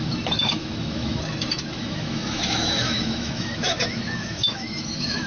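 Metal parts clinking and knocking as a Maruti Suzuki Swift Dzire front shock-absorber strut is reassembled by hand, its top mount and spring seat being set onto the coil spring: a handful of separate sharp clicks, the sharpest near the end, over a steady low hum.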